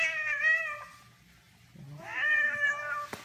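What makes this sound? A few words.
cat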